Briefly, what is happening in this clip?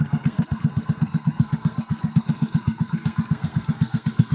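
Engine of a wooden longboat running steadily under way, a fast, even putter with no change in speed.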